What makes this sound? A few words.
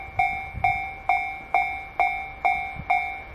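freight train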